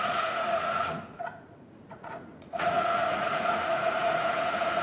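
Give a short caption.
Portable band saw (portaband) cutting through the metal sleeve of a leaf-spring bushing.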